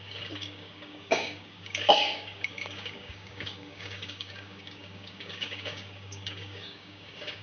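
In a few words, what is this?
frying pan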